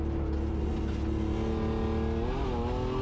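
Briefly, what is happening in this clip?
BMW E36 drift car's engine heard from inside the cabin, revving up and down over and over as it is driven through a drift run.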